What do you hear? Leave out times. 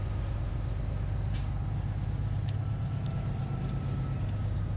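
Semi-truck diesel engine running at low speed as the truck is backed up to a loading dock.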